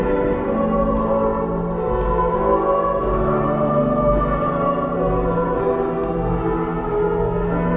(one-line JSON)
{"title": "Sophienstraße, Berlin, Germany - wooden staircase", "date": "2013-05-25 12:00:00", "description": "walk down and out and up and down on the wooden staircase to the choir, accompanied with church bells and choir exercises", "latitude": "52.53", "longitude": "13.40", "altitude": "45", "timezone": "Europe/Berlin"}